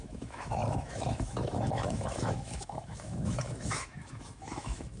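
Shar-Pei dogs play-fighting, with dog vocal noises and scuffling in irregular bursts, loudest about a second or two in.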